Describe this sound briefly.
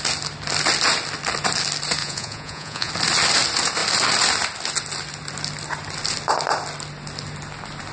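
Clear cellophane plastic sheet crinkling and crackling in irregular bursts as a kitten shifts, rolls and paws on it. The crackles come in clusters.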